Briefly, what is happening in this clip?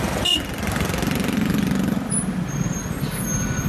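Road traffic heard from a moving vehicle: a steady engine hum.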